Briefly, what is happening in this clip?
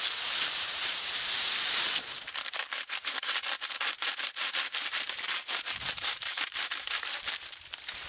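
Dry reed stalks rustling and crackling as armfuls are handled and pushed into a reed shelter.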